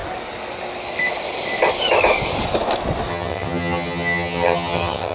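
Radio-controlled dirt oval modified cars running laps on the clay track, a noisy mix of tyre and motor sound. A few sharp knocks come through, and a low rumble rises about two-thirds of the way in.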